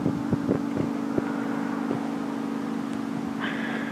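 A steady, faint machine hum holding a few level tones, with several light taps in the first second and a half as a thrown ball bounces on concrete.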